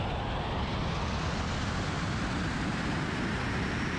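Tesla Model S Plaid accelerating hard down a drag strip, heard as a steady, loud rush of wind and tyre noise.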